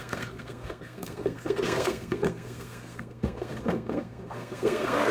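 Cardboard shipping box being opened by hand: its tear strip is ripped away and the box is shifted and turned, giving scattered knocks and rustles, with a longer tearing scrape about four and a half seconds in.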